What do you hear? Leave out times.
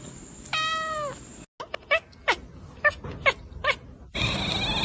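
Several domestic cats meowing in a string of short clips.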